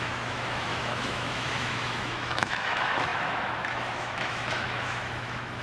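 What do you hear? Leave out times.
Ice skate blades scraping and carving on rink ice as a hockey player skates, over a steady low hum.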